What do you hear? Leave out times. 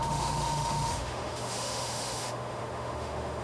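Airbrush spraying paint, with the steady hum and hiss of its air compressor.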